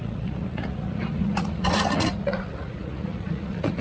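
A metal spatula clinking and knocking against an aluminium cooking pot while the food in it is stirred: a cluster of clinks about two seconds in and two more near the end.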